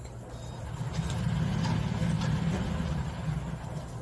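A low rumble swells up about a second in and dies away near the end, over a few faint crunches of a cat chewing dry kibble.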